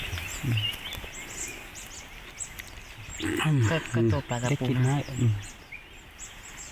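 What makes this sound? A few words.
voice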